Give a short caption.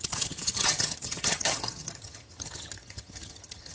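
Foil wrapper of a trading-card pack being torn open and crinkled in the hands.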